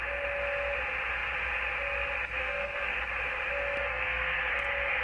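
Shortwave receiver audio on the 30 m amateur band: a steady hiss with a faint low hum, and a weak tone near 550 Hz keying on and off every second or so at slightly shifting pitch, the sound of slow-speed QRSS beacon signals.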